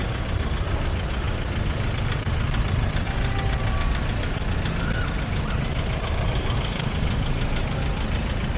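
Slow traffic jam of motorbikes, cars and pickup trucks idling and creeping along, a steady low engine rumble.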